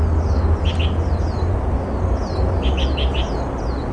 景美村, Sioulin Township - Traveling by train
Traveling by train, Birdsong sound, The weather is very hot, Small village, Traffic Sound
Zoom H2n MS+XY
Hualien County, Taiwan, 27 August 2014